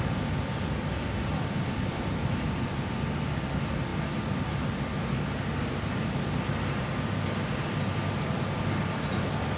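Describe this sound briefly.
Steady low industrial rumble of factory machinery, with a faint high steady tone above it.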